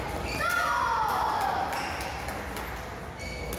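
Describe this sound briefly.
Badminton rally in a large hall.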